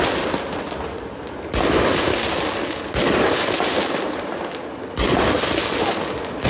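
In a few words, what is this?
firework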